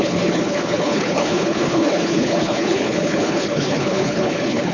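A claw crane machine running as its claw is lowered into the pile of ticket rolls: a steady mechanical hum with a faint even whine running through it.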